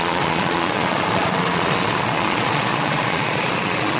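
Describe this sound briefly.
Cummins QSM11 diesel auxiliary generator set running steadily in a ship's engine room: a loud, even engine noise with steady hums and no change in speed.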